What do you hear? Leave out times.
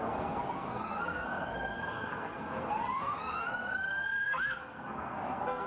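Sirens of passing police cars and an ambulance.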